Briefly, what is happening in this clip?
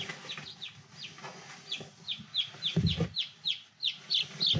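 Five-day-old chicks peeping.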